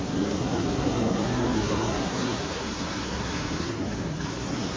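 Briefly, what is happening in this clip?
Ocean surf breaking and washing onto a beach, with wind rushing over the microphone. It is a steady, unbroken wash of noise.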